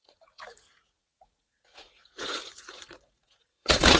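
Nylon gill net rustling and crackling as it is handled: faint rustles at first, then a short loud burst of crackling near the end.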